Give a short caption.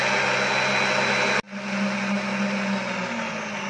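Electric stand mixer beating egg whites with a wire balloon whisk in a steel bowl.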